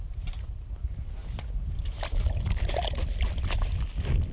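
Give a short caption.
Wind rumbling on the microphone.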